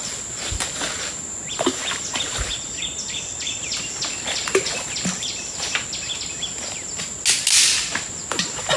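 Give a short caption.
A steady high-pitched insect drone.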